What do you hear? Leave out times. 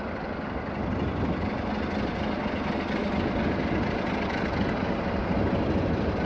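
Romanian 060-DA (LDE2100) diesel-electric locomotive with its Sulzer diesel engine, hauling a freight train and passing close by, growing steadily louder as it approaches.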